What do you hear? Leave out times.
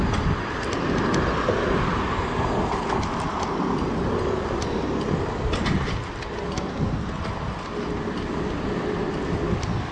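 Street traffic noise heard from a moving bicycle: passing cars and electric scooters, with wind rumbling unevenly on the microphone.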